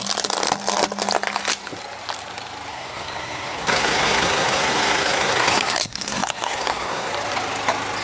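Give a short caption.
Hard plastic toys cracking and snapping under a slowly rolling car tyre, in about six bursts of sharp cracks. Between the bursts the car's engine idles steadily.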